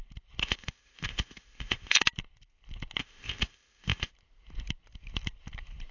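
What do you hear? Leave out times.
A dog running through snow, heard from a camera harnessed to its back: a rapid, irregular string of thuds and knocks from its strides and the jolting mount.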